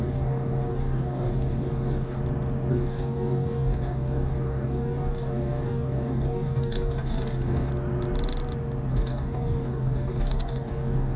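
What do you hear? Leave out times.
Hitachi ZX48U mini excavator's diesel engine running steadily under load with a steady whine above its low hum, heard from the operator's seat while the arm digs and swings. Scattered light clicks and scrapes sound over it.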